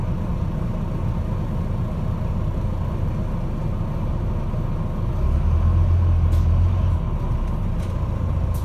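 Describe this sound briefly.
Diesel engine of a Volvo double-decker bus, heard from inside the passenger deck.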